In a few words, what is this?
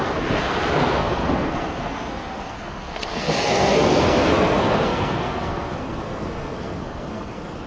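ocean waves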